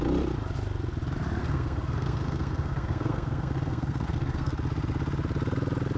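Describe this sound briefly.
KTM 500 single-cylinder four-stroke dirt bike engine running under load.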